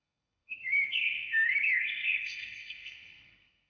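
Birds chirping: a short run of high, overlapping whistled notes with quick rising and falling slides, starting just under a second in and fading out at about three seconds.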